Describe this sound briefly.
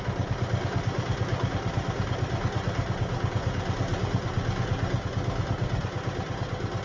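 A boat's diesel engine running steadily.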